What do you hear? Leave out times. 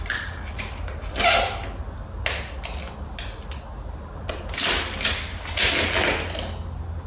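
Vinyl wrap film and its backing paper rustling and crinkling as they are handled, peeled and pressed onto a car's rear spoiler, with scattered small clicks and scrapes.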